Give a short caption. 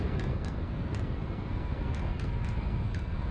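Yamaha Super Ténéré motorcycle on the move: a steady engine drone mixed with wind rush on an action camera's microphone.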